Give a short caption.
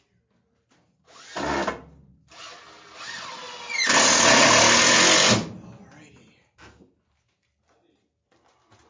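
Cordless drill driving screws into wood. It goes in a few short trigger bursts.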